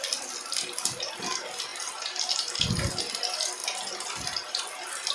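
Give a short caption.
Oil sizzling and crackling steadily around seer fish steaks shallow-frying in a pan, with a few soft thuds as a silicone spatula turns and presses the fish.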